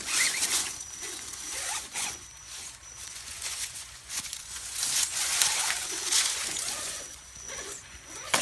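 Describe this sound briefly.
Electric radio-controlled rock crawler driving over rocks in irregular starts and stops: a faint motor whine comes and goes, with tyres scraping stone and dry leaves crunching.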